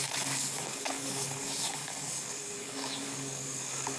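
Open-air ambience of insects trilling with a steady high-pitched tone, over a low hum that comes and goes, with a few faint clicks and a short falling chirp about three seconds in.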